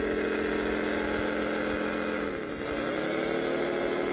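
Radio-controlled scale wheel loader's motor running with a steady pitched drone as it digs into a sand pile and fills its bucket. The pitch sags about two and a half seconds in, then climbs back.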